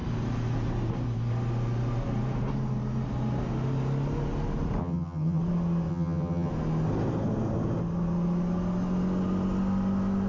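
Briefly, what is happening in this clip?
BMW 318ti Cup race car's four-cylinder engine running hard at racing pace, the revs stepping up and down with gear changes.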